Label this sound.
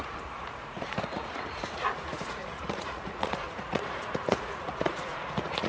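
horse hooves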